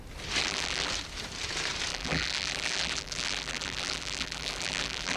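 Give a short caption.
Cloth rustling: clothing and bedding shifting as a man moves on a bed and handles something beside him, in a run of soft swishes.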